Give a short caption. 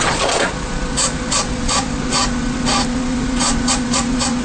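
CD tray of a reproduction stereo's CD player clunking shut.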